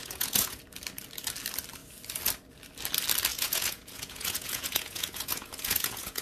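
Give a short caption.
Thin plastic crinkling and rustling in irregular bursts as hands handle it, with a few small clicks.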